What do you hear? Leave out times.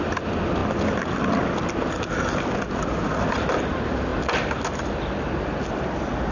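Continuous rumbling outdoor noise with many scattered clicks and knocks.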